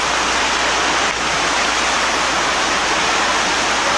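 Stream water running over rocks, heard as a steady, even hiss.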